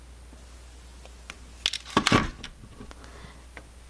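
Wire cutters snipping thin 24-gauge copper wire: a couple of sharp clicks just before two seconds in, followed at once by a louder, duller knock, with faint handling clicks around them.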